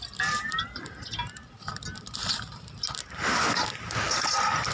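Small fire of dry twigs and straw crackling, with scattered faint snaps and pops.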